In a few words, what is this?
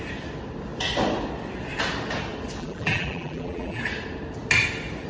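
trowel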